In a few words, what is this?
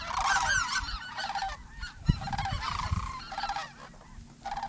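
geese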